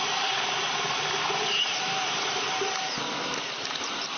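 Steady cockpit noise of an Embraer 190 taxiing with its engines at idle: an even hiss with a few faint steady tones underneath.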